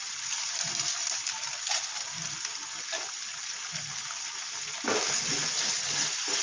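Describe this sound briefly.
Eggs and a red minced mixture sizzling in oil in a nonstick frying pan.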